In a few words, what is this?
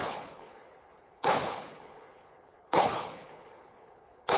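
gunshot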